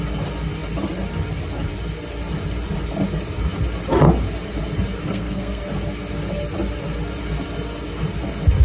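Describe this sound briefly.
Potatoes being peeled and handled on a kitchen countertop: a hand vegetable peeler scraping potato skin, and a scattering of separate knocks as potatoes and tools are set down, over a steady background hiss.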